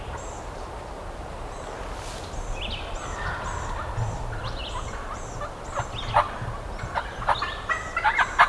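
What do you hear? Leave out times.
Wild turkey gobblers gobbling in the woods: several gobbles.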